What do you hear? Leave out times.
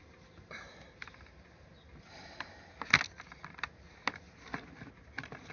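Handling noise: scattered light clicks, taps and rustles as things are moved about on a tabletop.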